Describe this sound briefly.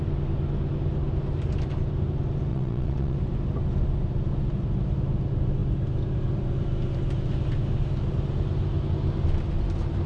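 Scania R450 lorry's 13-litre inline-six diesel engine running steadily while driving, with a constant low drone.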